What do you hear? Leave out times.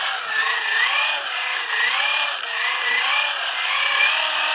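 Children's ride-on-car gearbox and DC motor, back-driven by hand with a screwdriver as a crank so it works as a generator. Its gears whine steadily, and the pitch wavers up and down with the uneven hand-cranking speed. The sound starts suddenly as the cranking begins.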